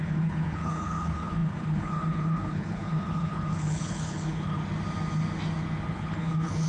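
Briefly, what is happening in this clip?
Heavy construction vehicle reversing.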